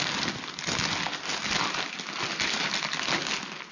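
Clear plastic wrapping around a folded fleece blanket crinkling and crackling irregularly as it is handled.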